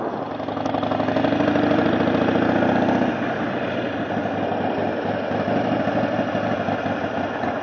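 Motorcycle engine running under way: louder for the first three seconds or so as it pulls, then settling to a lower, steady run.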